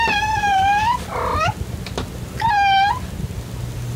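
Domestic tabby cat whining with three meows: a long wavering one, a short one right after, and another about two and a half seconds in.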